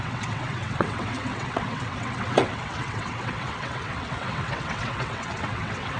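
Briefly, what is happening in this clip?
Sinigang broth in an enamelled cast-iron pot being stirred with a wooden spatula: faint liquid sloshing, with a few light knocks of the spatula against the pot.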